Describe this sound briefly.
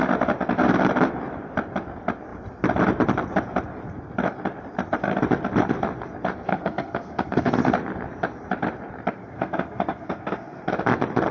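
Fireworks display going off: a continuous run of bangs and crackles in quick succession.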